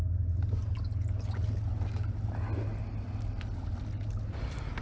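Water sloshing and light metal clinks as a collapsible wire fish basket is lifted out of a boat's livewell, over a steady low rumble.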